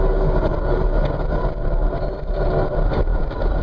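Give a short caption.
Tractor engine running steadily, heard from inside the cab as a deep drone.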